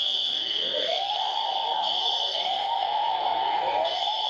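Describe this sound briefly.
Fire alarm sounders going off during an FM200 clean-agent system test.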